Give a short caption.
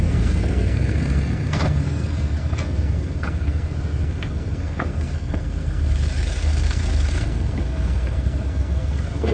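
Diesel engine of a backhoe loader running steadily as its rear bucket tips stone blocks into a tractor trolley.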